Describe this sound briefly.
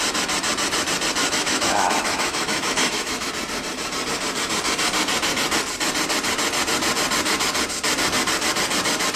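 Handheld spirit box sweeping rapidly through radio frequencies: a steady hiss of static chopped into fast, even pulses.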